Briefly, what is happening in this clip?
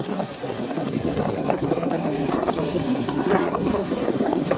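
Wind buffeting the microphone in a continuous rush, with indistinct voices mixed in.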